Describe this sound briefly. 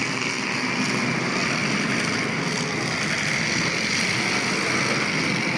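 Engines of several demolition derby cars running and revving at once in a loud, steady din, their pitch rising and falling as drivers throttle up.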